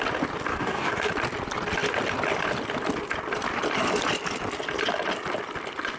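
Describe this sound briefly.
Mountain bike rolling over a rough forest track: a continuous rumble of tyres on dirt with many irregular rattling clicks.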